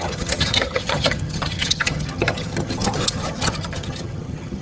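Irregular small clicks, taps and rattles of a plastic taillight assembly and its wiring being handled and pushed up into a steel rear bumper, dying away about four seconds in.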